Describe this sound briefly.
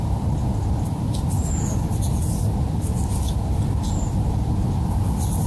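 Fingers rubbing the dirt off a freshly dug metal button.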